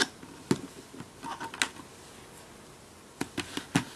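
Light plastic clicks and taps as small plastic clamps are handled and pushed onto the rim of a clear plastic dome stadium: a few scattered clicks, a quiet stretch, then a quick cluster of clicks near the end.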